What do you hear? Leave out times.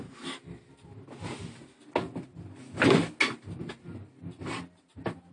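Irregular clicks, knocks and short rustles.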